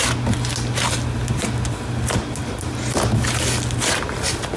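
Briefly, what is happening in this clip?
Glue-and-clay slime being stretched, folded and squeezed by hand, with sticky crackling and clicking in irregular bursts.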